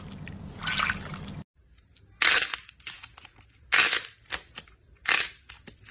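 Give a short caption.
Slime handling sounds in short clips.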